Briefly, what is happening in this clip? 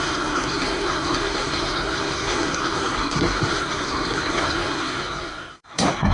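Soup simmering in a wok on a gas burner while a ladle scoops and pours broth into a bowl, with a steady hum and the ladle knocking the pan now and then.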